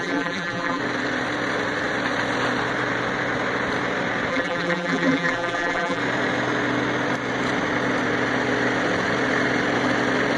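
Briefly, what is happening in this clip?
New Holland 7630 tractor's diesel engine running steadily while its Lavrale articulated side-arm mower cuts roadside brush, the sound growing louder as the tractor comes closer.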